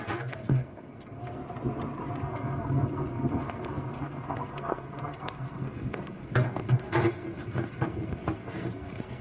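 Sheet-metal knocks and clanks from a pellet burner's hopper being handled and opened: one sharp knock just under a second in, and a few more about two-thirds of the way through. Under them run a steady low mechanical hum and light rain.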